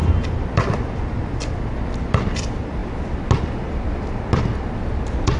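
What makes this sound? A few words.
basketball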